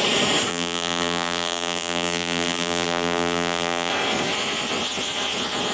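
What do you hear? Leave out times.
Oxy-fuel cutting torch flame burning with a steady rushing hiss as it heats a small O1 tool-steel part toward hardening temperature before an oil quench.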